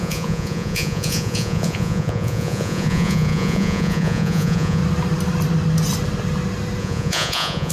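Kitchen utensils clinking and tapping against steel dishes while chili pickle is mixed and packed. The taps are light and scattered, with two sharper clinks near the end, over a steady low hum.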